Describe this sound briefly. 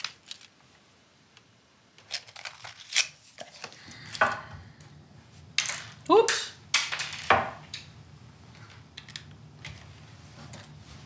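Scattered clicks and clinks of small hard objects being handled.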